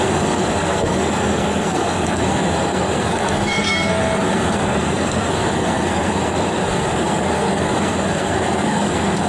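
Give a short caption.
Tractor-driven grain thresher running steadily, a continuous clattering machine noise together with the Fiat 640 tractor's four-cylinder diesel driving it under load.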